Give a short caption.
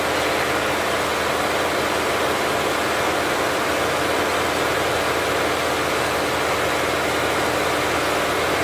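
Richpeace 20-head flat embroidery machine running at 1200 RPM: a steady, even mechanical noise of many needle heads stitching at once.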